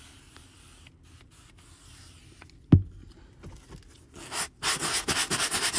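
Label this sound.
scrub brush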